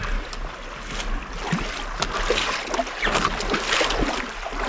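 Shallow water splashing and sloshing around an inflatable paddleboard as someone wades beside it and climbs on to kneel, with many small irregular splashes.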